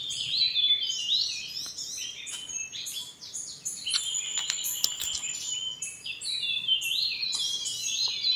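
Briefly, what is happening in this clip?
A chorus of forest birds chirping and whistling, many short calls and pitch glides overlapping throughout.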